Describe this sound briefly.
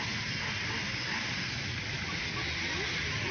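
A column of motorcycles riding slowly past, their engines blending into a steady low rumble with a loud, even hiss over it.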